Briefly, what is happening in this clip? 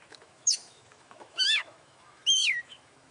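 Oriental magpie-robin (kacer) singing loudly.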